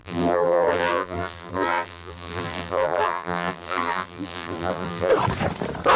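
A dog making a run of short vocal sounds: irregular bursts with several louder ones spread over about six seconds, then a sudden stop.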